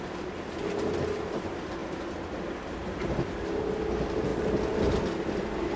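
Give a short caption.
Locomotive horn heard from inside a passenger coach, sounding long, long, short, long: the standard warning for a grade crossing. Underneath is the steady running noise of the train on the rails.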